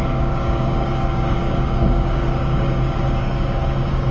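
Diesel engine of an XCMG mining dump truck running at a steady speed, heard from inside the cab, with the PTO engaged to drive the tipping hydraulics while the dump bed stands raised.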